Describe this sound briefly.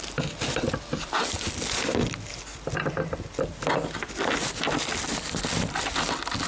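A stick stirring thick grease in a tin, with small sticky clicks over a steady low hum.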